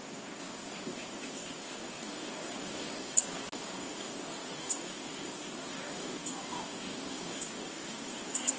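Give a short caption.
Steady low rush of river water, with a bird calling in a rapid row of short high notes and scattered sharp high ticks.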